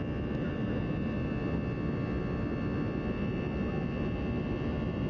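Steady jet engine and airflow noise heard inside a Boeing 747's passenger cabin in flight, with a thin steady whine above it.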